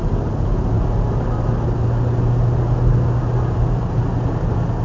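Steady low drone of a car driving: engine and road noise.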